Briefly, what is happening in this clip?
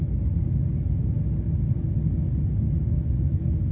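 Boeing 777 cabin noise during landing: a steady low rumble of jet engines and airflow on short final.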